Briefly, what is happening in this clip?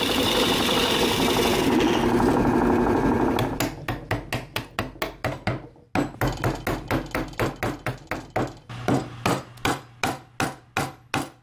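Several hand-tool woodworking sounds in turn.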